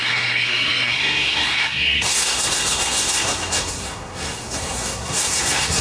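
Table saw motor running steadily with a constant hum. About two seconds in it gives way suddenly to a coarse rubbing on wood in quick repeated strokes that fades briefly and comes back.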